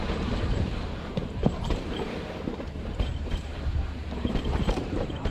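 Mountain bike riding over a rough dirt trail: a steady rumble of tyres on the ground, with frequent sharp clicks and rattles from the bike jolting over bumps.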